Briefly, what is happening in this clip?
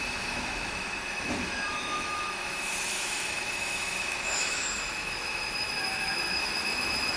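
Electric metro train in an underground station.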